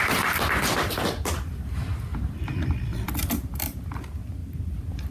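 A room of people clapping their hands in a short, ragged burst that dies away after about a second and a half, leaving a few stray claps.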